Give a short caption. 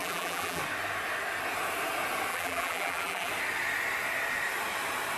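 Compressed-air vacuum system hissing steadily as a bellows vacuum pad grips a woven plastic sack.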